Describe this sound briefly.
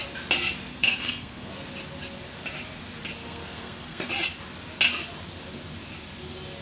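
Metal spatula scraping and clinking against a wok while stirring a small pile of sautéed onion, garlic and chili in dark soy sauce.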